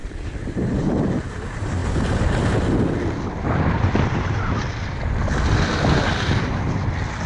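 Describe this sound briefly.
Wind buffeting an action-camera microphone on a downhill ski-bike run, mixed with the skis scraping and hissing over icy, hard-packed snow. The noise is loud throughout and comes in irregular surges.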